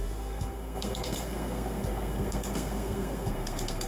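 Light clicks of a computer keyboard in a few short clusters, about a second in, past halfway and again near the end, over a steady low electrical hum.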